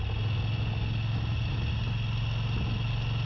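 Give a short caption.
Motorcycle engine running steadily at an unchanging pitch while riding, with a continuous hum and road noise under it.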